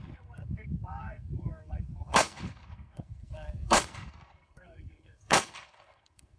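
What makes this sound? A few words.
pistol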